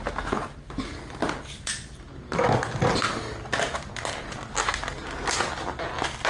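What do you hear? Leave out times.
A knife's plastic-and-cardboard retail packaging crackling and crinkling as it is handled and pulled apart, with many irregular sharp snaps and clicks.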